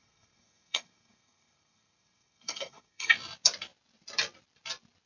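Irregular light taps and clicks: single ones at the start and about half a second in, then a quick cluster of taps from about two and a half to four and a half seconds in, and one more near the end.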